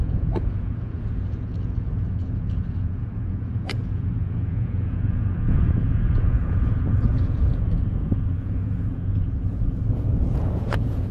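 A steady low outdoor rumble runs throughout, with a sharp click near the end as a golf iron strikes the ball off the mat. A couple of fainter clicks come earlier.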